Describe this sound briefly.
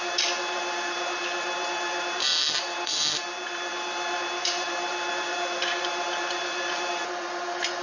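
Belt sander running while an aluminium sheet is sanded against its belt.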